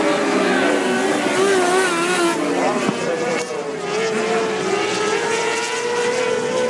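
Several non-wing sprint car engines running at once, their pitch wavering up and down as the cars change speed.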